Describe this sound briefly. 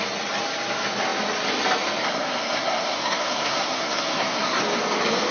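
Model railway train running on the track.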